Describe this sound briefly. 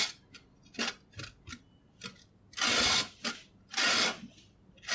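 A carrot grated by hand on a stainless steel box grater.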